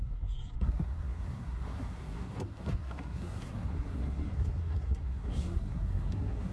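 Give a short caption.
Steady low rumble of engine and road noise heard inside the cab of a Honda N-VAN (660 cc three-cylinder, six-speed manual) while it is being driven.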